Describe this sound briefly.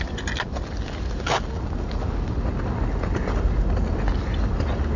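Hands fiddling with a lure and line on a spinning rod.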